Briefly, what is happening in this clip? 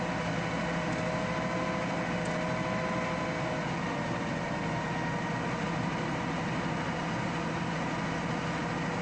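Large crawler bulldozer's diesel engine running steadily.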